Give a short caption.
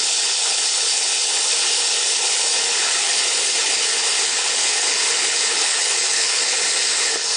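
Hand-held plasma cutter, a Longevity Innovator 255i, cutting through a steel wheel rim.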